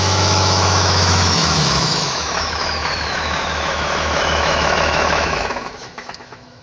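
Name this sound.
diesel engine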